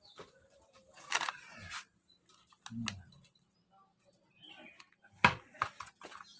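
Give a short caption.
Hands scraping and patting loose river sand and soil, heard as scattered brief rustles and scrapes.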